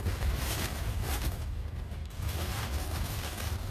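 Wind buffeting the microphone in a continuous low rumble, with irregular rustling over it.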